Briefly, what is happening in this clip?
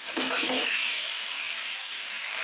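Pieces of Arctic char sizzling in hot oil in a frying pan.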